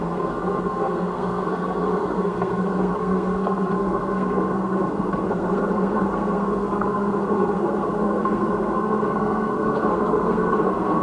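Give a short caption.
Steady noise of a bicycle ride heard through a bike-mounted action camera's microphone: tyre and wind noise over a steady low hum.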